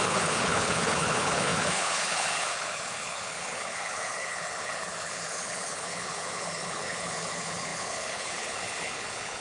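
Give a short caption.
Jet go-kart's turbine jet engine running at full power with its afterburner lit.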